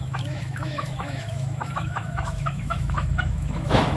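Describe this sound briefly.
Chickens clucking faintly, with other short bird calls, over a low steady rumble.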